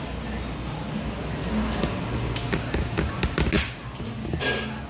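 A few short, sharp clicks and taps from handling food and tableware during a meal, bunched between about two and a half and four seconds in, the loudest just before the four-second mark.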